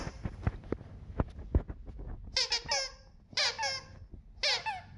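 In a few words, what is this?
squeaky toy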